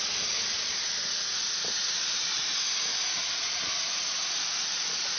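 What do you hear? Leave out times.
Steam locomotive of 1909 venting steam in a loud, steady hiss.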